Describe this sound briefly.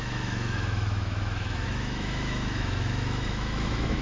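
Bajaj Avenger cruiser motorcycle's single-cylinder engine running at low speed, its note rising and falling with the throttle.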